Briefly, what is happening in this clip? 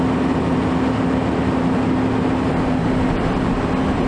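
Cummins ISM diesel engine of a 2010 Autocar Xpeditor grapple truck running steadily with a constant drone, powering the Prentice 2124 grapple's hydraulics.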